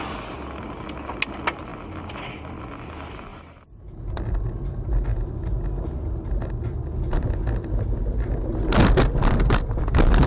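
Dashcam audio of a car driving on a snowy, icy road: steady road and engine rumble heard from inside the cabin. About three and a half seconds in it changes abruptly to a louder, lower rumble, and a burst of knocks and scraping comes near the end.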